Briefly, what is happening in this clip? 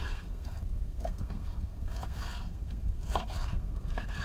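Knife slicing pork belly on a wooden cutting board: faint, scattered taps and scrapes.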